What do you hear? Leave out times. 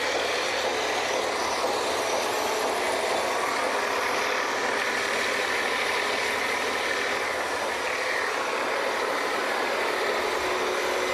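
Drilling-rig machinery running: a steady, loud mechanical drone with a thin whine held throughout, typical of the rig's engines and pumps at work.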